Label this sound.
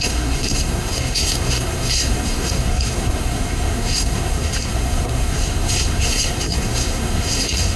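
leaf rustle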